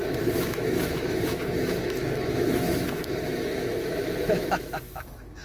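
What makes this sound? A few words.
water jet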